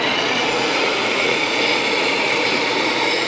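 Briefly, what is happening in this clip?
Steady din of running radio-controlled model trucks and their sound-module engine noise.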